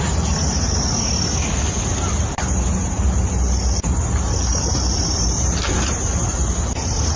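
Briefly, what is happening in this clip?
Insects shrilling steadily in a high, slightly wavering drone, with a few faint clicks.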